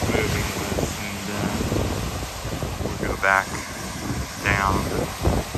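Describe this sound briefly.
Wind blowing across the microphone over the wash of waves breaking on a rocky shore.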